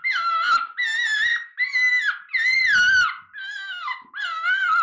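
Quaker Boy Double Dog predator call, squealer side, blown in repeated squalls that imitate a prey animal such as a rabbit crying in distress. About seven loud, high cries come one after another, each dropping in pitch.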